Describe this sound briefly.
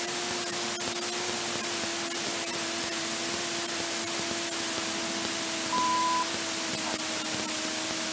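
Light aircraft engine and propeller at idle, heard as a low hum under heavy static hiss, as through a headset intercom feed. The hum sinks slowly in pitch through the landing and rollout.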